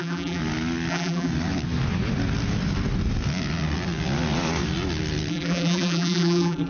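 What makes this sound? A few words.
dirt bike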